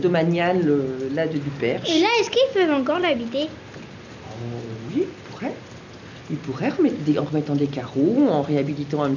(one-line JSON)
{"title": "Randonnai, France - Etoile du Perche maison forestière", "date": "2014-02-13 15:45:00", "description": "Discussion sur la maison forestière de l'étoile du Perche, Zoom H6", "latitude": "48.62", "longitude": "0.65", "altitude": "302", "timezone": "Europe/Paris"}